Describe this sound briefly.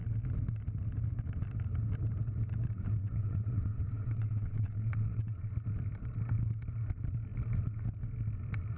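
Mountain bike running fast down a loose, rocky gravel track, heard close up from a camera on the rider or bike: a steady low rumble of tyres on gravel and wind on the microphone, with constant rattling and clattering of stones and the bike over the rough surface.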